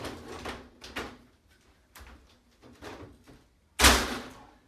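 Metal reptile-rack frame and shelf panels being handled during assembly: a series of clattering knocks and scrapes, with one loud bang a little past the middle.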